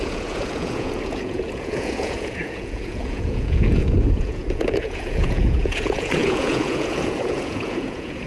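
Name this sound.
waves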